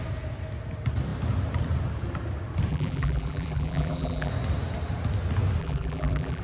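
Soccer ball being kicked and bouncing on a hard gym floor during an indoor game, a scatter of sharp knocks echoing in a large hall, with several short high squeaks of shoes on the floor.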